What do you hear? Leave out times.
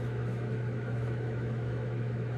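A steady low mechanical hum with a faint hiss, running unchanged.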